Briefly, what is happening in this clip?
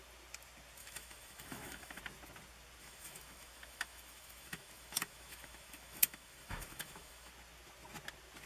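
Scattered small clicks and taps of fingers working plastic parts on the back of a truck's instrument cluster, over a steady low hum.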